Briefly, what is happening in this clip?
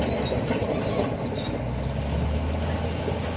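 Komatsu crawler bulldozer's diesel engine running steadily under load, with faint clanking from its tracks.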